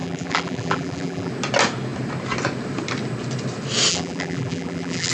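Trading cards being handled by hand: faint scattered clicks and taps of cards against each other and the table, a slightly louder click about one and a half seconds in, and a brief soft rustle later on.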